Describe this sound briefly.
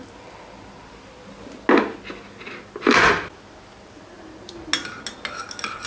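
Electric kettle rumbling as it comes to the boil.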